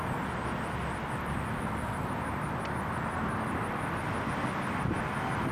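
Steady outdoor background rumble, with a couple of low thumps near the end.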